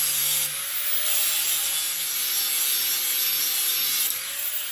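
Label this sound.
angle grinder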